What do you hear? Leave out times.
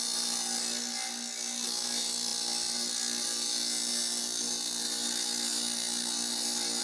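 Kobalt wet tile saw cutting a firebrick.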